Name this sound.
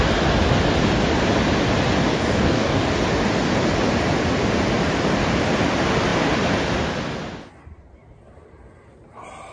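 ocean waves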